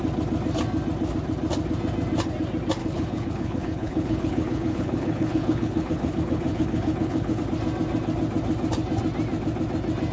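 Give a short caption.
Vintage single-cylinder hot-bulb tractor engine running with a steady, even chug, with a few sharp clicks and knocks over it.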